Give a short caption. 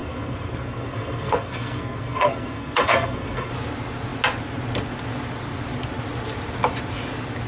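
Knife tapping on a plastic cutting board as raw chicken is cut into pieces: a handful of sharp, irregular knocks.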